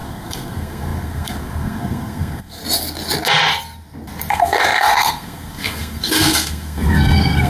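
A young kitten meowing, with one long drawn-out meow that bends in pitch near the end, and louder rough sounds in the middle. Light knife taps on a bamboo cutting board come as a green capsicum is sliced.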